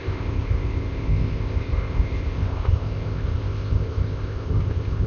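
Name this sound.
outboard motor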